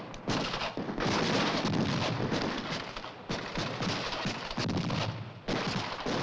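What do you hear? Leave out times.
Dense, irregular volleys of gunfire-like bangs and crackles.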